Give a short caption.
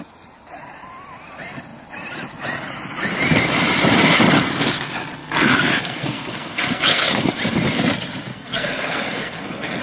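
Traxxas X-Maxx electric RC monster truck driving hard in sand, its motor whining and its tyres churning sand, the sound swelling and fading as it passes.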